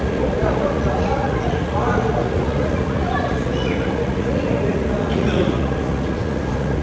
South Satellite, SeaTac Airport - SeaTac #1
Seattle-Tacoma International Airport, downstairs at the entrance to the South Satellite shuttle subway. I never liked the way the Muzak keeps seeping in.
King County, Washington, United States of America, 19 December 1998